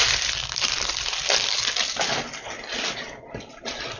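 Plastic trading-card packaging crinkling and tearing as it is opened by hand. The crackling is loudest in the first two seconds and dies away over the last second.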